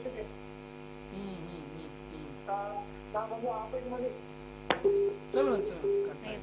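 A caller's voice coming through a telephone line, in short phrases, over a steady electrical mains hum. There is one sharp click about four and a half seconds in.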